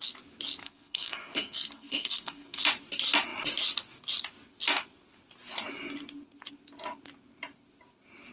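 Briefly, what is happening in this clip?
Ratchet wrench clicking in quick runs of strokes as it turns the bolt on a Suzuki RG250 Gamma's front sprocket.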